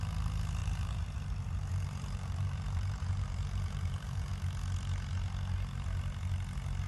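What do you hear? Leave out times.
Farm tractor engine running steadily at idle, a low rumble that holds even with no rise or fall in speed.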